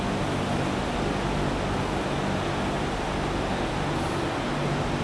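Steady, loud mechanical drone of running machinery with a constant low hum, unchanging throughout.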